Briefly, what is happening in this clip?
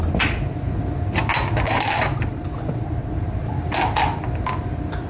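Glass cupping cups clinking and tapping against one another as they are handled and set on a bare back during fire cupping. It is a dozen or so irregular sharp clinks with brief ringing, some in quick clusters, over a faint steady hum.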